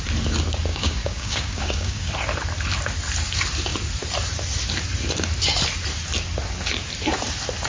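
A goat chewing raw carrot, with irregular crisp crunches as it bites and grinds the pieces.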